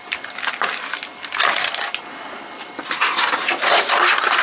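Paper and dust-jacket rustling and crinkling as a hardcover picture book is handled, its cover opened and its endpaper turned. Short scattered rustles, a louder crinkle about one and a half seconds in, and denser rustling near the end.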